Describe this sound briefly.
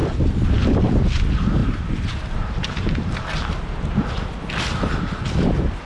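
Wind buffeting the microphone in a loud, uneven rumble, with scattered footsteps and scuffs of someone walking over it.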